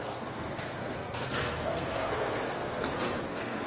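Indoor roller hockey rink during play: a steady hiss of room noise with a few faint knocks and distant players' voices.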